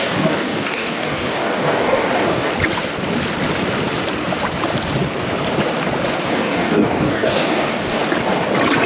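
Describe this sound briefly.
Sea waves washing against rocks, with wind buffeting the microphone and a few short knocks.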